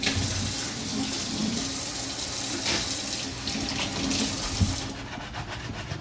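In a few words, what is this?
faucet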